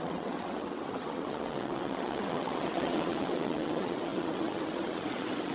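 Steady rumbling running noise of a moving vehicle, with a low even hum under it and no breaks.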